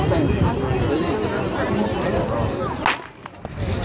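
Spectators chattering, then a single sharp starter's pistol shot about three seconds in, starting a 100 m sprint; the sound drops away briefly just after the shot.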